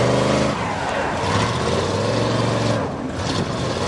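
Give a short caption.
Two vehicle engines, a Dodge Caravan's and a Chevrolet pickup's V8, working hard against each other under load in a tug of war. Both rev up and down again and again, their pitches rising and falling and overlapping.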